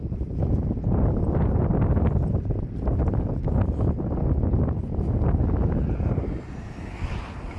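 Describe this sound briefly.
Wind buffeting a phone's microphone while riding a bicycle: a heavy, uneven low rumble.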